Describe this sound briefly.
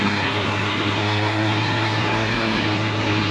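Triumph Speed Triple 1200 RS's inline three-cylinder engine running while riding at road speed, its note rising and falling gently with the throttle.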